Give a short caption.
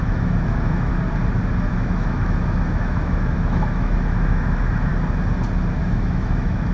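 An engine runs steadily with a continuous low drone, under indistinct voices.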